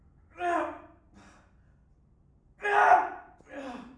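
A man's loud, voiced breaths of effort as he presses heavy dumbbells on an incline bench. There are two strong ones, about half a second in and again about three seconds in, each followed by a shorter, fainter breath.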